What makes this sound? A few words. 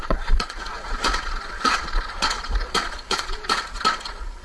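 paintball marker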